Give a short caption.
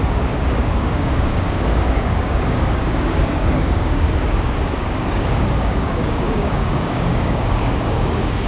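Street traffic: cars running and passing on a wet road, with a heavy, steady low rumble underneath.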